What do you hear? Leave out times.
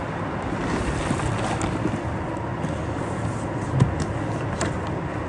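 Steady rushing air-conditioning noise, with a few soft knocks and rustles as a backpack is unpacked and sheets of paper are handled.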